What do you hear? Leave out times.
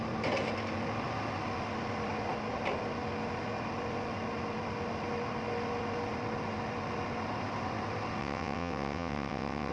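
Hitachi Zaxis crawler excavator's diesel engine running steadily under load while it digs soil, with a few sharp knocks from the bucket.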